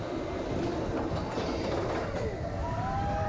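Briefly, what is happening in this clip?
Expedition Everest roller coaster train running along its track, a loud steady rumble and rattle with wind on the microphone.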